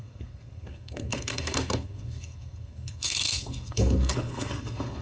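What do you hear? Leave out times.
Hands handling a cardboard figure box: card rubbing, sliding and scraping as the box is turned and its flaps are worked open.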